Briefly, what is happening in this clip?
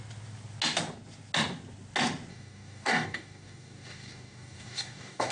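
A long-handled hand net being swung about.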